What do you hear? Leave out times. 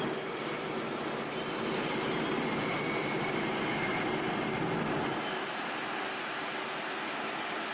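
A Class 222 Meridian diesel train arriving with a high-pitched wheel squeal.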